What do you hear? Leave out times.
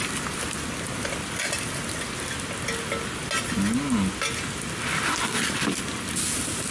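A frypan of curry simmering and sizzling over a wood fire, with scattered sharp clicks and taps from a knife cutting sausages and chunks going into the pan.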